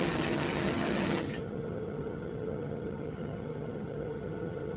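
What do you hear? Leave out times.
Toilet in an M7 railcar restroom flushing.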